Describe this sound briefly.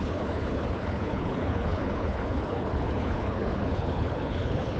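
Steady rushing of river water, an even noise with no break or change.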